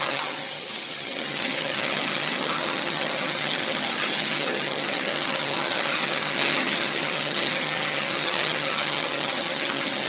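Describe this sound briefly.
Pisces FR 75 11 14 trout filleting machine running steadily as it turns out fillets.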